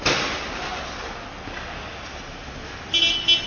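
Two short car-horn toots near the end, over a steady low rumble, with one sharp knock about a third of half a second in.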